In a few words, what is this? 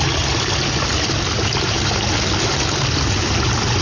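trickling water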